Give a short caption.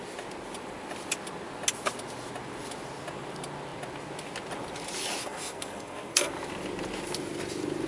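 Steady engine and road noise from inside a car driving slowly.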